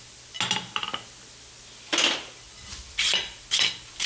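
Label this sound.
hammer and stamp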